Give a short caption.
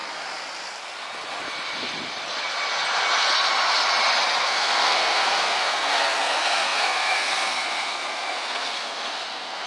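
Jet airliner engines on landing: a steady rush that eases off early on.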